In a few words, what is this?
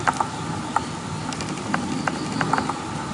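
water dripping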